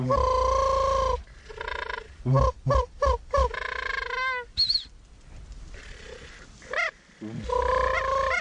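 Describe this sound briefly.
Sandhill crane calls blown close by on a hunter's mouth crane call: long rolling, growled calls.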